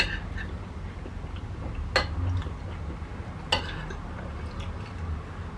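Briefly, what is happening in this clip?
Metal spoon and fork clinking against ceramic dinner plates during a meal.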